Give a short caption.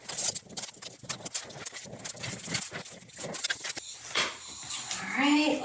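Handling noises of rub-on transfer work: rustling of the transfer sheet and small taps and clicks on the work table.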